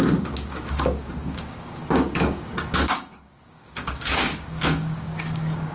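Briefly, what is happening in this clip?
Screwdriver turning in the keyway of a Kwikset SmartKey deadbolt, used as a key after the lock has been defeated: a string of sharp metallic clicks and clunks from the lock and door.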